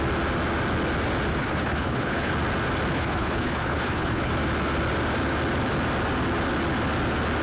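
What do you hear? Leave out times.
Combine harvester running steadily while cutting grain: a constant, unchanging drone of its engine and working machinery.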